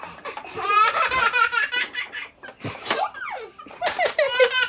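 A baby laughing in two bouts of giggling belly laughs, with a thump about three seconds in.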